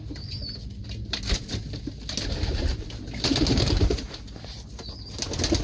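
Pigeons in a loft, with a loud burst of wing flapping a little past halfway through.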